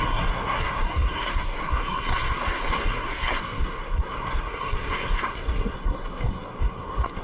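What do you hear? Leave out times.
Wind buffeting the microphone and water sloshing.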